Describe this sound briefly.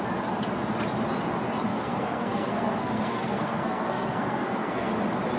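Steady drone of road and engine noise heard from inside a bus cruising at highway speed through a road tunnel, with a constant low hum under it.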